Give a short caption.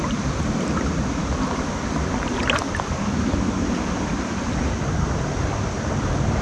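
Steady rush of a shallow stream's current close by.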